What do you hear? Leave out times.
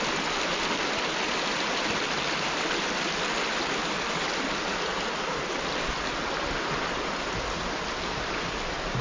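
River water flowing steadily, a constant hiss of moving water, with a few brief low thumps.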